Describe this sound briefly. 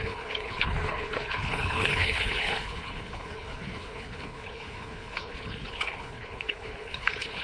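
Gravel-bike tyres rolling over a gravel road, with a continuous crunch and many small clicks of stones, over a steady hum and wind rumble on the microphone.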